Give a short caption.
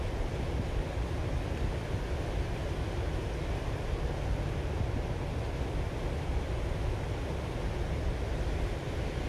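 Steady rush of river water pouring over a low weir and churning in the rapids below.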